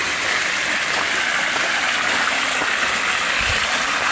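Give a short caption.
Small waterfall, creek water splashing and rushing over rocks in a steady wash.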